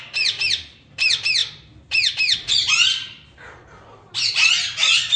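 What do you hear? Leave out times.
Lutino Indian ringneck parakeets squawking.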